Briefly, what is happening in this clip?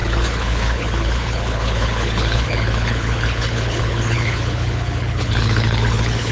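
Komatsu bulldozer's heavy diesel engine running steadily, with a deep low rumble.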